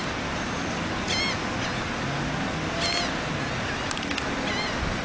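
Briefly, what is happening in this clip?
Steady wind and open-air noise on a ship's deck.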